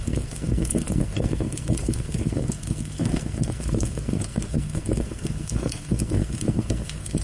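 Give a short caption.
Wood logs burning in a fireplace, crackling with many irregular sharp pops and snaps over a low steady rumble of the flames.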